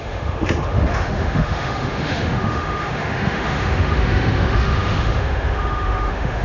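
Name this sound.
backup alarm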